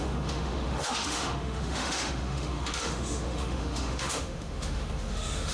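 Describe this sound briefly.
A boat's engine runs with a steady low drone while a gillnet is hauled aboard over the net reel, with irregular louder bursts of knocking and rushing noise, about seven in all.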